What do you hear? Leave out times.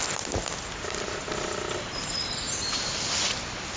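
Footsteps on dry twigs and leaf litter.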